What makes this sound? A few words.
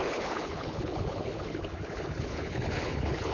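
water waves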